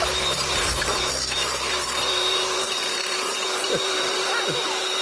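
Electric hand mixer running steadily at speed, its beaters whipping egg whites in a bowl, with a steady motor whine.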